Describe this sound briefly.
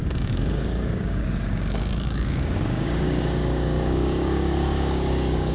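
2022 Indian Chief Dark Horse's Thunderstroke 116 V-twin running as the bike rides along with a group of motorcycles, under a heavy steady rumble.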